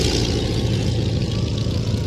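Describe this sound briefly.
Desoutter I cabin monoplane's 115 hp Cirrus Hermes engine and propeller droning through a low flypast.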